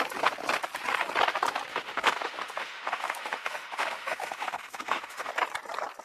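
Bicycle rattling and clicking as it rolls along the road: a dense, irregular run of small clicks and knocks.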